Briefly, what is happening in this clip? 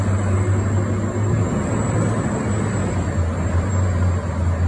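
Diesel engine of a wheel loader working bulk ore in a steel cargo hold: a steady, heavy low drone.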